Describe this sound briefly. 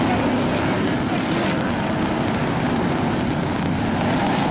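BriSCA F1 stock car V8 engines running steadily at racing speed, a loud, unbroken drone.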